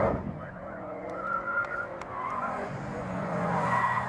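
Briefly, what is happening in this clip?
Subaru Impreza WRX driven hard through tight cone turns: its tyres squeal and its turbocharged flat-four engine revs up and down.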